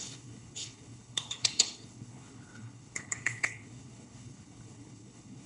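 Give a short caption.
Small pet parrot giving soft, clicky chirps in three quick bursts of a few notes each, over a faint low hum.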